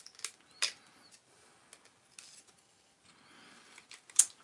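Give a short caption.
Scattered small plastic clicks and snaps as the parts of a Top Gun Maverick F-14 Tomcat Transformers figure are moved and pressed into place by hand.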